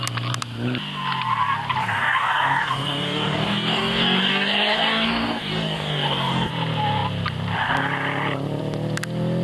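Rally car, a Subaru Impreza with its flat-four engine, driven hard past the camera: the revs climb and drop again and again through gear changes and braking for the chicanes, with tyres squealing in places.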